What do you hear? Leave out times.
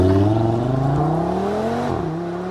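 Audi TT RS's turbocharged five-cylinder engine accelerating away through the gears.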